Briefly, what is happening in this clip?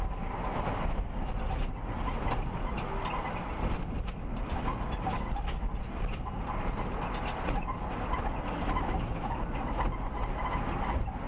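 Steady road and engine noise of a car driving at city speed, heard from inside the cabin, with scattered small clicks and rattles.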